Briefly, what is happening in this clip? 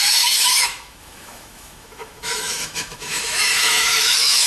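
A hand file drawn in long strokes along the edge of a scraped cast-iron surface grinder way.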